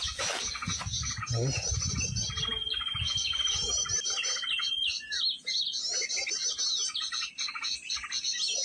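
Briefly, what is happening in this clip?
Dense, repeating chirping and twittering of small songbirds: a bird-lure call (suara pikat) played to draw birds to lime sticks.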